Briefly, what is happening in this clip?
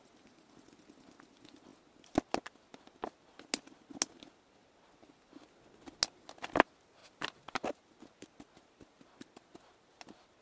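Hands handling and fitting small plastic and wooden parts on a wooden tabletop: scattered clicks, taps and scrapes.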